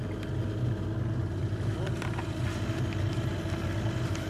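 Outboard motor of an inflatable boat running steadily with an even low hum.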